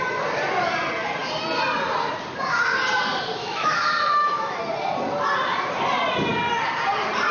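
Children playing: many high children's voices calling and chattering over one another without a break.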